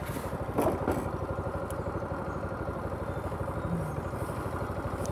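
Motorcycle engine idling steadily with an even, rapid firing pulse. Two sharp clicks sound about half a second in.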